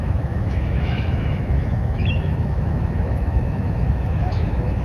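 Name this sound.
bird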